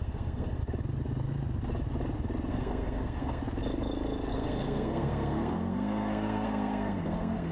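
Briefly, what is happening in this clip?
TGB 425 quad's single-cylinder four-stroke engine running as it is ridden, revs rising and falling with the throttle.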